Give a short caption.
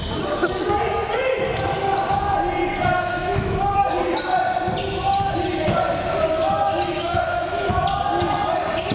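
A basketball game in a school gymnasium: a basketball bouncing on the hardwood floor as it is dribbled, with players and onlookers calling out indistinctly throughout.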